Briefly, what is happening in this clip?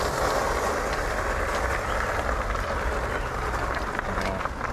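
Steady rushing and rumbling noise with scattered small clicks and rattles: an e-bike riding on a rough trail, its fat tires rolling over the ground and wind buffeting the camera's microphone.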